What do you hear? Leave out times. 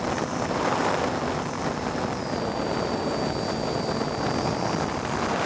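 Model flying wing's propeller motor, heard from the onboard camera.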